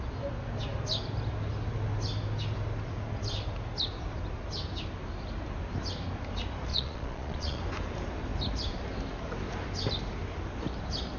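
Small bird chirping over and over: short, quick downward-sliding chirps, one or two a second, over a low steady hum.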